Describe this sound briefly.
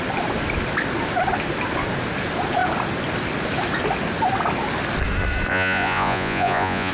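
Wild turkeys foraging.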